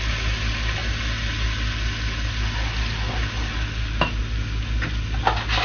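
Chicken pieces sizzling as they sauté in oil in a stainless steel pot, over a low steady hum. A wooden spoon scrapes against the pot a few times in the second half as the chicken is stirred.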